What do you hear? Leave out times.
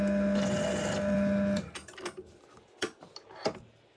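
Milling machine spindle running steadily while drilling a cross hole through a turned steel pin.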